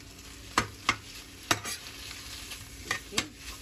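Minced turkey sizzling as it is scraped from a bowl into a stainless-steel frying pan of browned garlic and onion, over a steady frying hiss. A utensil knocks sharply against the bowl and pan about seven times.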